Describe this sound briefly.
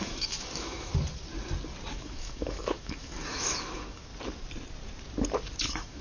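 Close-miked ASMR mouth sounds.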